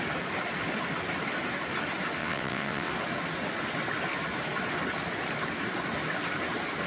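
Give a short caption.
Small rocky stream cascading down between boulders, the water splashing over the stones in a loud, steady rushing.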